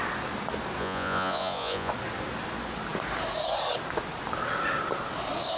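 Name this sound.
knife sharpening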